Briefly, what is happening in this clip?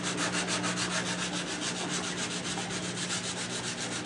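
Hand sanding of a fiberglass repair on a Laser daggerboard tip with folded 220-grit sandpaper.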